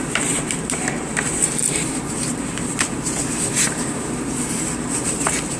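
Chalk drawing on felt: faint scratching strokes and a few light ticks over a low, steady room hum.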